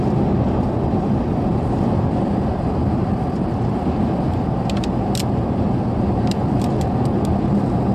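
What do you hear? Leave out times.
Steady road and tyre noise of a car at highway speed, heard from inside the cabin, with a few faint clicks late on.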